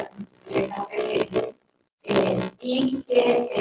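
A person speaking into a handheld microphone in short phrases, with a brief pause about halfway through.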